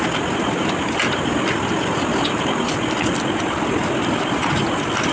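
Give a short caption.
Crisp fuchka (pani puri) shells cracking and crunching as they are broken open with the fingers and eaten, a dozen or so short sharp snaps at irregular intervals over a steady background noise.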